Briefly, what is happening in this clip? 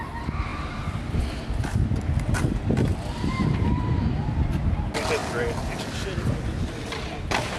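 Indistinct voices of people talking nearby, over a steady low rumble.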